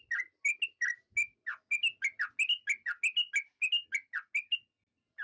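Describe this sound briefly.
Yellow-vented bulbul (trucuk) calling.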